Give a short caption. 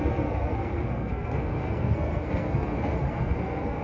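Amtrak Southwest Chief passenger train running at speed: a steady rumble and rush of wheels on track.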